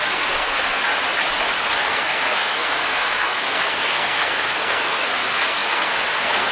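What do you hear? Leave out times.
Steady rain falling: an even, unbroken hiss with a few faint ticks of single drops.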